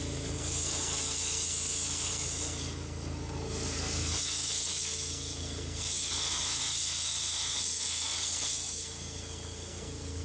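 Miniature live-steam locomotive venting steam in long hissing blasts of two to three seconds, the strongest from about six to nine seconds in, over a steady low hum.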